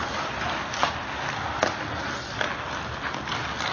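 Ice hockey skates scraping and cutting on the ice, with sharp clacks of hockey sticks on the puck about a second in and again just under two seconds in.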